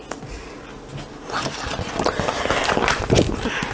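A picture book being closed and turned over on a table: paper rustling and the cover sliding, with a few soft knocks, starting about one and a half seconds in.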